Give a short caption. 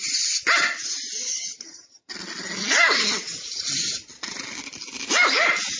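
A dog barking.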